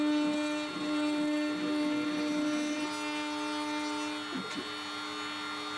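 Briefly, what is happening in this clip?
Shapeoko CNC router milling a wavy relief into wood.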